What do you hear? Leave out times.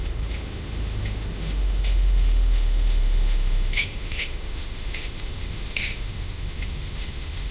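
Egg fried rice sizzling in a large metal wok as it is stir-fried.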